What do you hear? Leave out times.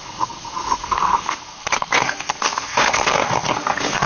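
Handling noise picked up by a small keychain camera taped to a model rocket.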